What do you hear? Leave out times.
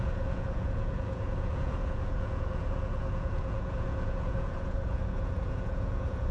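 Semi truck cruising at a steady speed: a constant low drone of engine and road noise with a steady hum over it, unchanging throughout.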